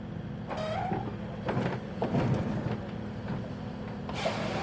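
Excavator-mounted PONSSE H6 harvester head working a log: the carrier's engine runs with a steady hum while the hydraulic head knocks and clunks as it grips and feeds the stem. Two hissing bursts cut in, about a second in and again near the end.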